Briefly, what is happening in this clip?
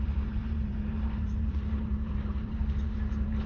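Boat engine running steadily, a low drone with a steady hum.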